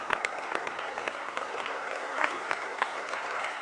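Applause: many hands clapping at once in a dense, steady patter, with a few louder claps standing out close by.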